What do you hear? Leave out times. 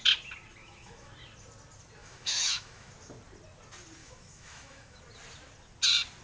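Young common iora (cipow), about a month old, practising its calls.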